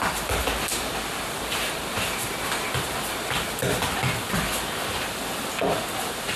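Hands rolling and setting down balls of yeast dough on a work surface: a scattered string of soft taps and knocks, the loudest about five and a half seconds in.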